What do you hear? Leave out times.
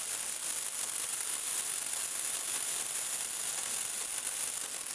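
Small brushed DC motor running steadily, driving a rubber belt that turns a Lego Technic pulley and crank: a continuous buzzing hiss with a high whine.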